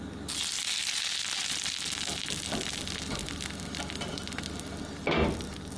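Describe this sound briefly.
Hot basting butter sizzling and bubbling on a freshly pan-seared steak.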